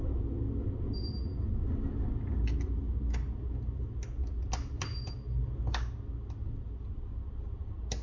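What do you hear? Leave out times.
Light, irregular clicks and taps of small repair tools and parts during smartphone disassembly, over a steady low hum.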